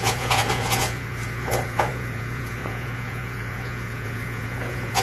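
Light clicks and taps of sinking food pellets being handled and dropped into the aquarium: a cluster in the first second, a couple around two seconds in, and more near the end, over a steady low hum.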